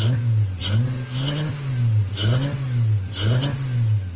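Volkswagen Jetta 2.5 five-cylinder engine revved in about five quick throttle blips, its pitch rising and falling each time, with a short sharp hiss on each blip. It settles back down near the end.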